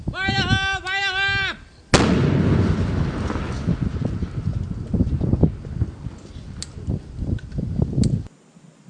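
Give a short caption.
Several long shouted calls.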